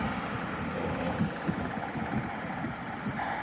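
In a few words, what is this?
road traffic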